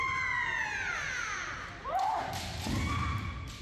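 Kendo fencers' kiai: a long drawn-out shout that falls in pitch over about two seconds, then a second, shorter shout about two seconds in. Heavy thumps on the wooden gym floor run under both shouts.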